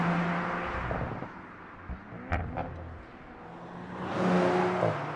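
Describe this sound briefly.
Audi RS 4 Avant's twin-turbo V6 with sport exhaust: a steady drone.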